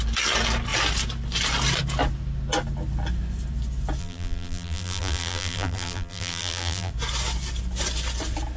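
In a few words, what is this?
plastic bag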